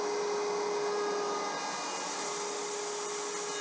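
Handheld electric router running at speed while routing a roundover on the underside edge of a wooden seat board: a steady, loud motor whine mixed with the noise of the bit cutting. Its note shifts slightly about one and a half seconds in.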